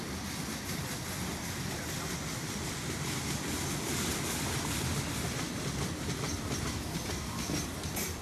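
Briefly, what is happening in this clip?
Freight train cars rolling past, their wheels running over the rails in a steady low rumble.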